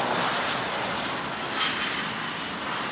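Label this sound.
jet airliner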